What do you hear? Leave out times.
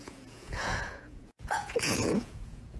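Human sneezes, about four of them one after another, each a short, sharp burst, with abrupt cuts between them.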